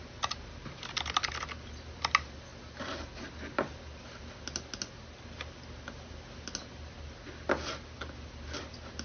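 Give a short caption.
Typing on a Sidewinder custom mechanical keyboard in HHKB layout, fitted with Zilent V2 silent tactile switches.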